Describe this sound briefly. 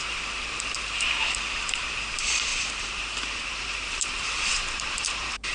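Shallow stony river water running steadily, with scattered splashes, drips and sloshes as a wet nylon cast net is hauled in through the water.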